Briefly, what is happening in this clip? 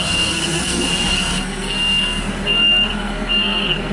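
Forklift reversing alarm beeping steadily over the forklift's running engine as it pushes the tank backwards.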